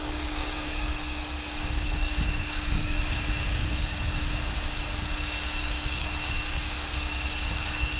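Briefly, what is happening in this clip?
Align T-Rex 550E electric RC helicopter in flight: a steady high whine from its brushless motor and gears over the hum of the spinning rotors.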